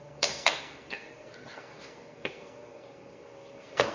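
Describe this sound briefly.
Kitchen tongs clacking and tapping against plastic meal-prep containers as food is portioned out.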